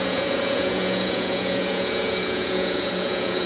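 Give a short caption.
Simplicity upright vacuum cleaner running steadily on carpet: a constant motor drone with a thin high whine over it, the low hum swelling and easing a little as the cleaner is pushed back and forth.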